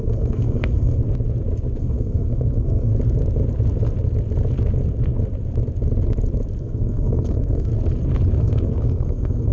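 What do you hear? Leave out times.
Wind buffeting the microphone while riding a mountain bike: a loud, steady low rumble, with a few faint rattles here and there.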